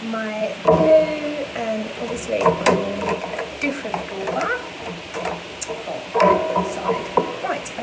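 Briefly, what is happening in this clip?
Indistinct voices talking, with scattered light clicks and taps as craft materials are handled.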